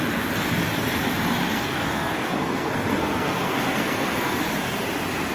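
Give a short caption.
Street traffic on wet asphalt: a steady hiss of tyres on the wet road.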